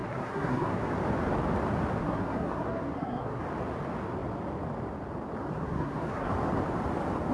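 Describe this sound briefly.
Small waves breaking and washing over a stony beach.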